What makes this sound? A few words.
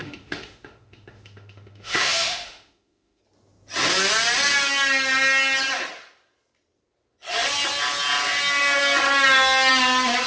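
multi-tool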